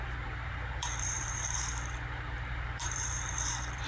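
Two faint clicks about two seconds apart, each followed by a brief high jingling rattle lasting about a second, as a small hand-held object is shaken, over a low steady hum.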